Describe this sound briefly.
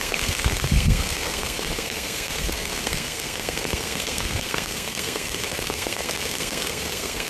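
Steady rain falling, an even hiss of many drops.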